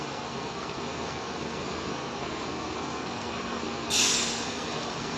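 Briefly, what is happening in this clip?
Steady din of bus engines in a concrete-roofed bus terminal.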